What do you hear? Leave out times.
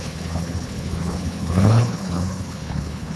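Nissan Patrol 4x4's engine revving as it pushes through a flooded rut, with water splashing.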